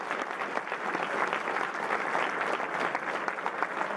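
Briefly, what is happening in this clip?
Audience applauding steadily.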